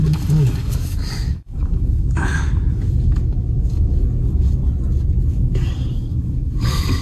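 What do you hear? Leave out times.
Steady low rumble of a car's engine and tyres heard from inside the cabin as the car rolls slowly over gravel.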